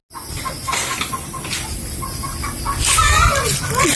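Chicken clucking: scattered faint short calls, then louder clucks in the last second, over a faint steady high whine.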